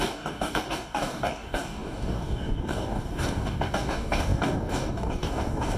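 Melbourne suburban electric train rolling slowly over a tram square, its steel wheels clattering and knocking irregularly as they cross the gaps where the tram rails cut through the railway tracks, over a steady rumble of running gear.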